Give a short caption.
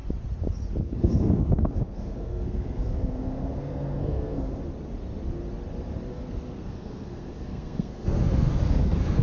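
Wind rumbling on the microphone of a helmet-mounted camera while cycling along a city street, with light traffic noise.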